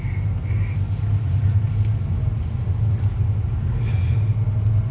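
Car driving slowly, heard from inside the cabin: a steady low rumble of engine and tyres. Two faint, brief high squeaks come near the start and about four seconds in.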